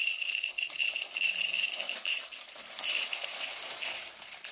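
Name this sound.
plastic bag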